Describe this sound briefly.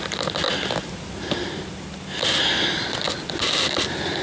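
Close rustling and crinkling handling noise, studded with many small sharp clicks, coming in irregular bursts.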